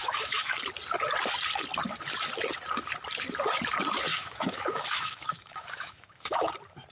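Footsteps wading through shallow seawater over a weedy, rocky tidal flat: irregular small splashes and trickling. There is a sharp click near the end.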